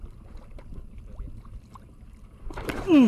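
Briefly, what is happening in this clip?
Water sloshing and splashing around a small fishing boat's hull as a hooked fish is brought up and lifted aboard, over a low rumble with small knocks.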